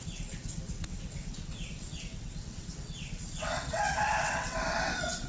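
A rooster crowing once, faintly, starting about three and a half seconds in and lasting about two seconds. A few short falling chirps come before it.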